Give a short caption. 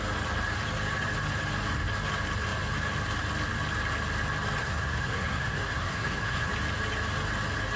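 Electric motor drive turning a Comandante hand coffee grinder at 144 RPM, its burrs grinding coffee beans: a steady mechanical whir with a held, higher whine.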